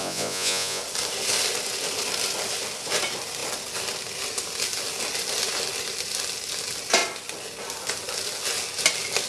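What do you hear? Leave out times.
Meat sizzling on a wire grill rack over a clay charcoal stove, with scattered sharp pops and crackles.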